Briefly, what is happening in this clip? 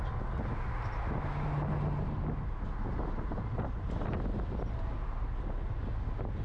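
Interior driving sound of an E39 BMW M5 wagon's V8 under way: the engine's low note rises in pitch several times as the car accelerates, dropping back in between, over steady road and tyre noise heard inside the cabin.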